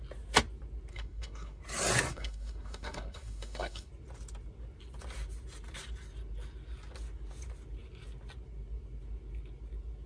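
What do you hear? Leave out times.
Paper trimmer's sliding blade cutting strips of paper.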